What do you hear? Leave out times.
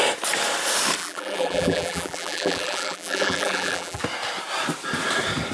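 A person breathing heavily and unevenly close to the microphone, broken up by short clicks and knocks.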